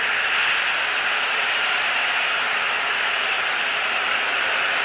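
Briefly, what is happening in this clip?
Steady outdoor hiss on the nest camera's microphone.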